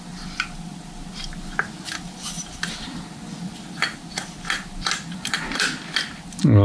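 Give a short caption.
Small metal carburetor parts and a screwdriver clicking and tapping now and then as a Solex PICT28 carburetor is reassembled by hand.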